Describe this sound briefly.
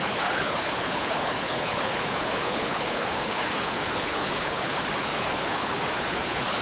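A swollen river in flood rushing past: a steady, unbroken noise of fast-moving water that does not rise or fall.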